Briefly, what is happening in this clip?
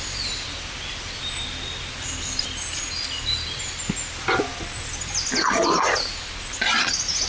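Ladle stirring thick sambar rice in a large aluminium pot.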